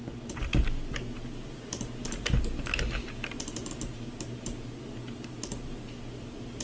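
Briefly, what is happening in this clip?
Computer keyboard and mouse clicking irregularly as text is typed and placed.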